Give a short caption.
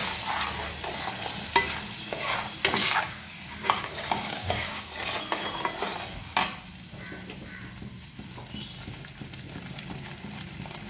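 Ground spices frying in hot oil in a metal kadhai.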